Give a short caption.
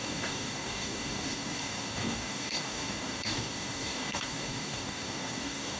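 Scattered light clicks and taps, about six at irregular intervals.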